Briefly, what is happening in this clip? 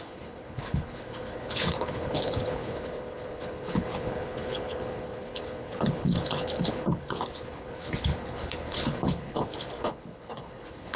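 Heavy canvas fabric rustling and straight pins clicking and tapping against a wooden worktable as two pieces are pinned together, in scattered light knocks, over a faint steady hum.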